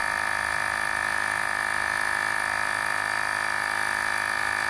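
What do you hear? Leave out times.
Portable rechargeable tire inflator's small electric compressor running steadily at an even pitch as it pumps air into a car tire.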